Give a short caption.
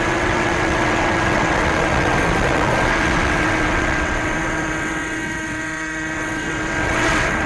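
Brushless outrunner motor (NTM Prop Drive 35-30A, 1400kv) spinning a 9x6 propeller on a Bixler 2 RC plane, a steady pitched hum over wind rushing past the onboard microphone.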